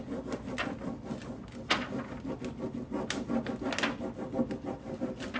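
Décor transfer sheet being rubbed down onto a painted board: irregular dry rubbing and scratching strokes, a few sharper ones about a half, one and a half, three and three and a half seconds in, as the floral image is worked loose onto the surface.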